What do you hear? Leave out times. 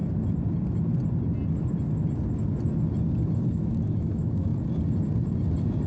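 Cabin sound of an Airbus A330-203's General Electric CF6-80E1 turbofans spooling up for takeoff.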